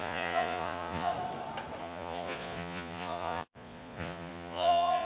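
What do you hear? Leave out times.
Footballers shouting and calling to each other during play, with a few sharp knocks of the ball being kicked.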